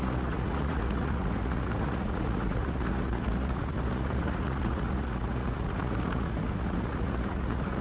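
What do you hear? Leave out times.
Can-Am Spyder F3 cruising at highway speed: a loud, steady rumble of engine and wind noise.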